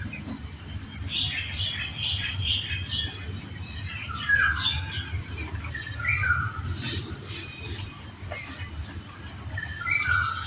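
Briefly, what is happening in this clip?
A steady high insect drone, like crickets, with a bird calling over it.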